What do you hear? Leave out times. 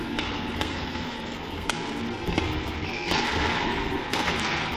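Indoor badminton arena sound: a steady din of spectators' voices with irregular sharp knocks of racket-on-shuttlecock strikes and players' footwork.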